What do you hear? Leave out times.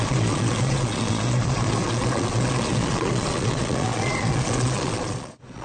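Chicken simmering in a pot of bubbling liquid while it is stirred with a wooden spoon, over a steady low hum.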